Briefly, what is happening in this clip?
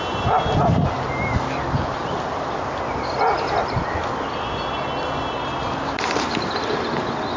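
Mallards calling as they fly over.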